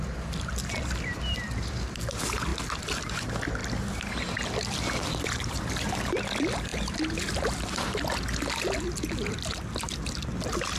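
Hooked trout splashing and thrashing at the water's surface while being played in close to the bank: an irregular run of sharp splashes and slaps from about one and a half seconds in.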